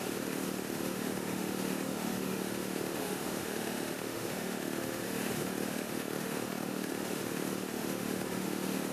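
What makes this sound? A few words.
radial engine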